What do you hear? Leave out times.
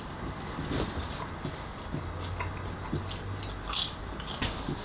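Chip-shop chips grabbed from their paper wrapping.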